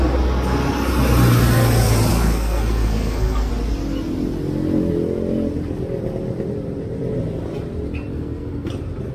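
White box truck's engine rumbling as it drives past close by, loudest about one and a half seconds in, then fading away.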